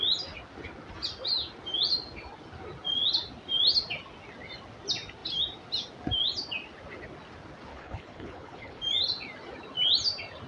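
Birds chirping: short, high notes that sweep up and down, coming in quick runs, with a lull about six and a half to eight and a half seconds in.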